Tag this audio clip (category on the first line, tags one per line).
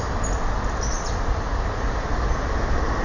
Soundscapes > Nature
raspberry-pi
natural-soundscape
meadow
field-recording
soundscape
phenological-recording
nature
alice-holt-forest